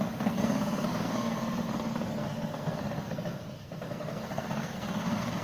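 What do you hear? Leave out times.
Vintage Villiers motorcycle engine firing in a few short bursts.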